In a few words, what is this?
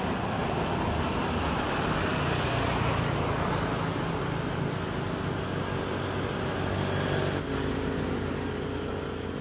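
engine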